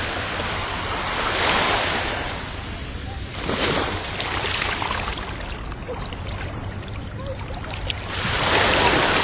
Cra., Santa Marta, Magdalena, Colombia - Oleaje en Santa Marta
Sonido en playa de Santa Marta, Colombia. Grabación con EDIROL By Roland para proyecto de web cultural Agenda Samaria